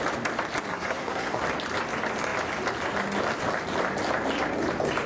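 An audience applauding, many people clapping together in a steady, dense patter.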